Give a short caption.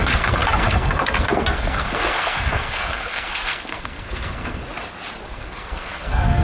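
Small waves washing over a pebble shore and water sloshing around a wooden plank canoe as it is pushed out through the shallows, with heavy wind rumble on the microphone.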